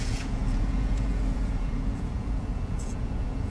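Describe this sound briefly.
Car engine idling, heard from inside the cabin as a steady low rumble.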